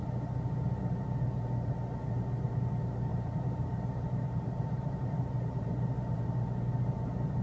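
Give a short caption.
Steady hum of running machinery: a low drone with a fainter, higher whine above it.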